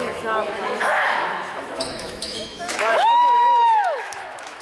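Basketball game in a gymnasium: spectators talking and a ball bouncing on the hardwood, then a loud, held high-pitched call lasting about a second, about halfway through.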